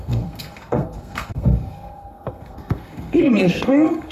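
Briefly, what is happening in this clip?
Metal spoon stirring and scraping in a ceramic bowl, with irregular clinks and taps against the bowl, as mustard powder is mixed into a thick paste of oil, salt, baking soda and honey.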